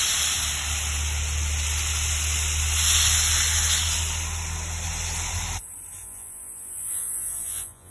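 Water from a garden hose spraying onto soil and potato plants: a steady hiss that cuts off suddenly about five and a half seconds in.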